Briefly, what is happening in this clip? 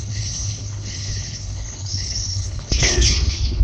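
Rural ambience of birds chirping, with insects faintly in the background.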